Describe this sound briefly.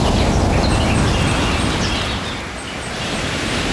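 Outdoor ambient noise: a broad rushing sound with some low rumble that swells, eases and swells again, with faint short high chirps scattered through it.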